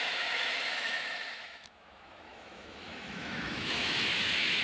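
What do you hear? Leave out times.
An SNCB double-deck passenger train approaching and passing at speed.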